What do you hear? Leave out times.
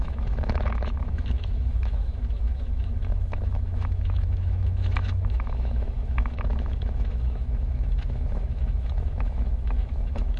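Wind rumbling and buffeting on the microphone in an open-top convertible at road speed, over the steady hum of the car's engine and tyre noise.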